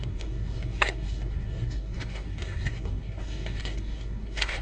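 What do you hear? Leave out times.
Pages of a handmade paper journal being turned and handled, giving soft paper rustles and light clicks.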